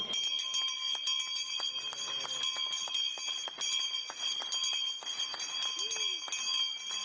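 Brass stock-exchange handbell shaken rapidly and continuously, its clapper striking many times over a steady high ringing, to mark a company's new stock market listing.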